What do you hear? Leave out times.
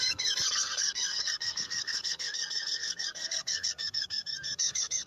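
European roller nestlings begging in the nest: a loud, dense chorus of fast, repeated high calls.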